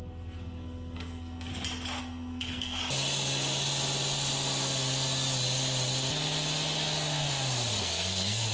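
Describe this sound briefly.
Handheld cut-off saw cutting through a sheet of steel plate. A steady running tone comes first.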